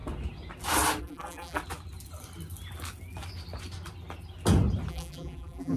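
A heavy rubber truck tire dropped onto a pickup's tailgate, landing with a loud thud about four and a half seconds in and a smaller knock just after. Before it comes a brief scuff as the tire is lifted off a stack, with faint birdsong behind.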